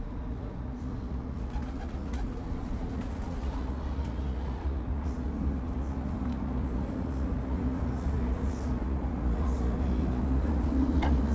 Julián de Obregón, Obregon, León, Gto. - Entrando a una vecindad y caminando por sus pasillos.
Entering a neighborhood (called "vecindad" in Mexico) and walking through its corridors.
I made this recording on November 29, 2021, at 1:38 p.m.
I used a Tascam DR-05X with its built-in microphones and a Tascam WS-11 windshield.
Original Recording:
Type: Stereo
Esta grabación la hice el 29 de noviembre de 2021 a las 13:38 horas.
Guanajuato, México